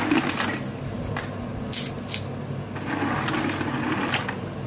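River snail shells clicking irregularly against one another and the stainless steel pot as the snails are handled, over a steady low hum.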